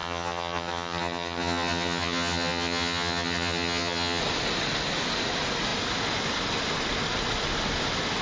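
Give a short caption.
Brook water spilling over a small concrete weir.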